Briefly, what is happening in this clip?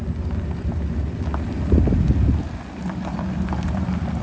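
2008 Chevrolet Impala LS rolling slowly over gravel, its tyres crunching and crackling on the loose stones, with many small ticks of stones popping under the tread.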